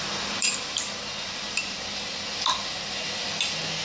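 A steel spoon clicking lightly against a ceramic mug as tablespoons of milk are scooped out: about six faint clicks at uneven intervals, over a faint steady hum.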